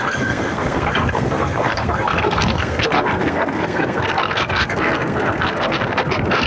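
Motorcycle riding along a road, its engine running under steady wind rush and buffeting on the microphone, with passing traffic.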